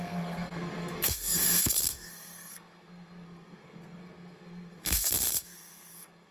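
MIG welder laying two short tack welds on a sheet-metal patch panel: a brief crackling burst of the arc about one and a half seconds in, and another about five seconds in. A steady low hum runs underneath.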